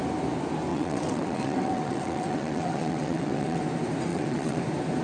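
Diesel bus engine running steadily, a low hum with a thin whine that comes and goes above it.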